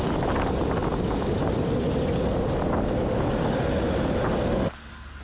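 Heavy wind buffeting a camera microphone mounted on the outside of a moving SUV, mixed with the vehicle's road and engine noise. It cuts off suddenly near the end.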